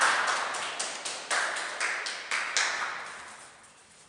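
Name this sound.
wrestling match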